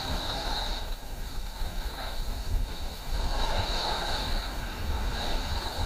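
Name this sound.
skis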